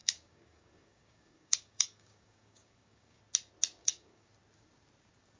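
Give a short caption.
Hand wire stripper-crimper snipping and clicking on thin automotive wire.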